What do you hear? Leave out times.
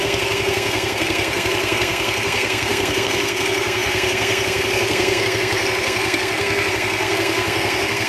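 Small single-cylinder stationary engine running steadily, driving an irrigation water pump by V-belt.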